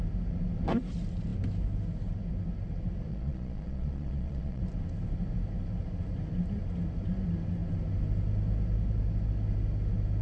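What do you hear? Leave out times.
Inside the cabin of a front-wheel-drive Jeep driving slowly on a snow-covered road.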